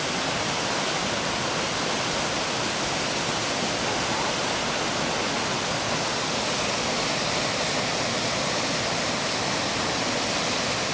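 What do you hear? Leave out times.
Öxarárfoss, a small waterfall, rushing steadily.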